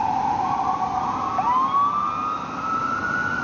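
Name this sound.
siren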